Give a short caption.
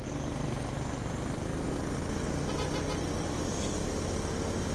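Onboard sound of a Honda Scoopy scooter under way in city traffic.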